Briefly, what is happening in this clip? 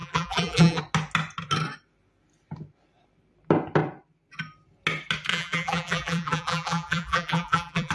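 Metal spoon beating eggs in a ceramic bowl.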